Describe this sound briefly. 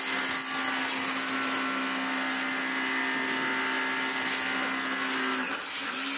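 Electric pressure washer running steadily, its motor humming under the hiss of the water jet spraying a motorcycle.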